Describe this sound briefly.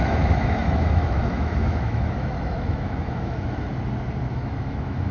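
Road traffic noise.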